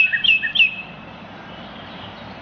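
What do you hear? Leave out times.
A bird chirping in short runs of quick, high notes that drop in pitch.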